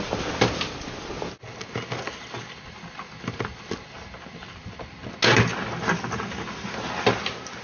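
A bow shot: one loud sharp crack about five and a half seconds in, followed by a few lighter knocks and clicks. Before it there are faint scattered knocks, with a brief break about one and a half seconds in.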